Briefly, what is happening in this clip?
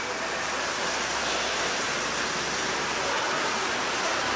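Steady rushing background noise of an underground parking garage.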